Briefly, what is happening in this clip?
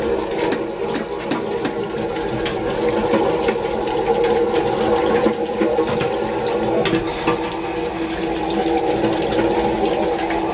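Older train toilet flushing with its foot pedal.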